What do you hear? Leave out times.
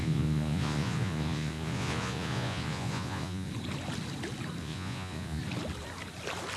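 Fireworks heard from across the water: a low rolling rumble with faint crackling, fading steadily away.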